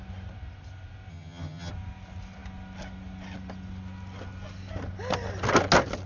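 RC rock crawler truck rolling over onto its roof on concrete rubble, with a few sharp knocks and clatter near the end as its body hits the slabs. A steady low hum runs underneath, and a short exclamation comes among the knocks.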